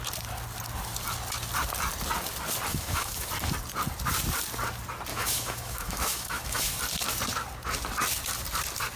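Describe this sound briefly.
Kangal (Anatolian Shepherd) dogs panting in quick rhythmic runs, with scattered short clicks and scuffs as they move about on stony ground.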